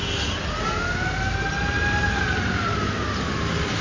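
A single siren wail, one smooth tone that rises slowly from about a second in and falls away near the end, over a steady low rumble of street traffic.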